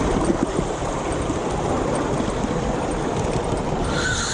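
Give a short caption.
Miniature steam train running along its track with riders aboard: a steady, noisy rumble of the small locomotive and its wheels on the rails.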